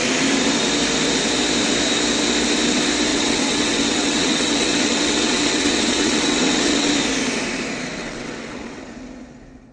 Sound effects > Objects / House appliances
MACHAppl-Distant Blender Turn On, Run, Off Nicholas Judy TDC
A blender turning on, running and turning off in distance.
ambience, background, blender, distance, home, house, run, turn-off, turn-on